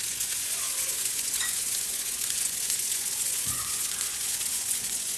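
Yeasted batter cooking in a lightly oiled non-stick frying pan, a steady soft sizzle with fine crackles as bubbles rise through it and open small holes on top.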